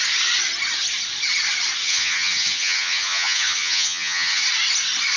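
A large mixed flock of macaws and parrots screeching and squawking in a dense, unbroken chorus of many overlapping harsh calls, with a steady high whine underneath.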